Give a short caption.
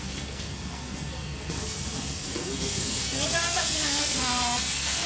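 Frying gyoza sizzling on a griddle.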